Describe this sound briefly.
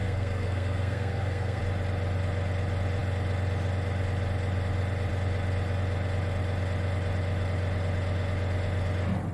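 Building ventilation system running with a loud, steady low hum and a stack of steady tones above it.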